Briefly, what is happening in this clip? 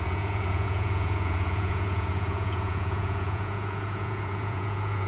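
Heavy diesel engines of crawler bulldozers running steadily under load while pushing dirt.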